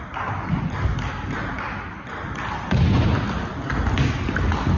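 Table tennis rally: the ball clicks sharply off the bats and table in quick succession, starting with a loud thump about two and a half seconds in. Low thumps from the players' footwork on the hall floor run under it.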